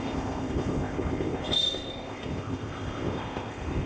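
Street traffic and vehicle engines rumbling steadily on the move. A short, loud, high-pitched squeal or honk comes about two seconds in.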